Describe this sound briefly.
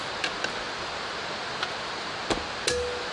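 Steady hiss of light rain, with irregular sharp clicks and clinks from a black metal mesh camping table as it is handled and set up.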